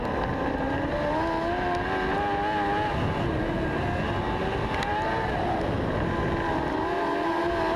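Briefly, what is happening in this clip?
600cc micro sprint car's motorcycle engine at racing speed.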